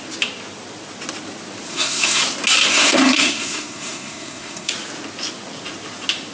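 A metal ruler and tape measure are handled on a sheet of pattern paper: scattered light taps and clicks, and a short rustling slide with a few sharp clacks a little past the middle.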